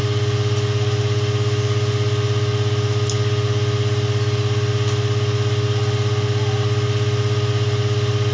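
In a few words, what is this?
hum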